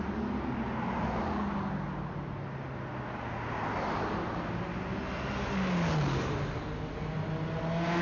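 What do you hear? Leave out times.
Ferrari sports cars, among them an F430 and a 458 Italia, driving past one after another with their engines revving. Their engine notes rise and fall as each car accelerates by.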